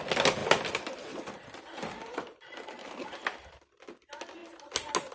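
Clear plastic blister packaging being handled and pried apart: crinkling and sharp plastic clicks, with a quick run of louder clicks near the end.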